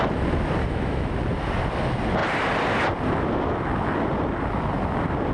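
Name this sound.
wind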